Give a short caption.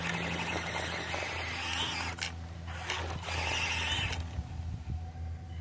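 SCX24 Jeep Wrangler micro RC crawler's small electric motor and gears whining in stop-start bursts as it crawls up a dirt slope, with its tyres scraping over loose dirt and rock.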